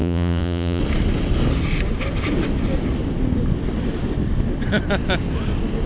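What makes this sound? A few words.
wind noise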